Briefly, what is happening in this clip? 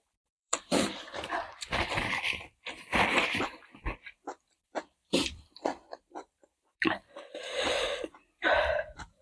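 Close-miked chewing and mouth sounds of people eating rice and curry with wet clicks and smacks, coming in irregular bursts with short pauses between mouthfuls.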